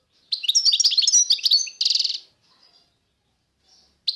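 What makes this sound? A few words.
songbird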